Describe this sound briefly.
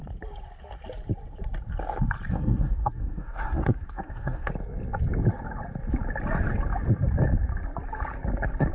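Muffled water sounds heard underwater through a camera: a steady low rumble and gurgling with scattered sharp clicks.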